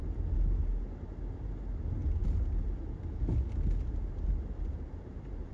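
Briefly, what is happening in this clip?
Low, uneven rumble of a car driving on the road, tyre and engine noise mixed with gusty wind noise.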